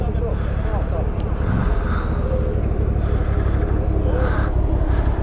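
CFMoto 1000 ATV's V-twin engine running steadily at low revs as the quad crawls up a steep dirt slope.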